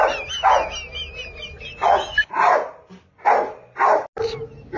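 A dog barking in short, sharp barks, about seven in all, with a high wavering tone under the first few.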